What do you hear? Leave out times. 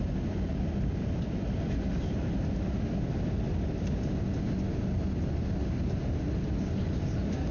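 Steady cabin noise inside an Airbus A320 on its landing approach: the even, deep rumble of engines and airflow, unchanging throughout.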